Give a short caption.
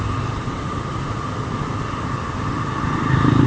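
Motorcycle engine running and street traffic heard while riding, a steady low rumble with several louder swells.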